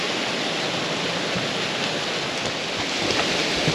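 Wind rustling the leaves and needles of pine trees: a steady, even hiss, with a few faint ticks about three seconds in.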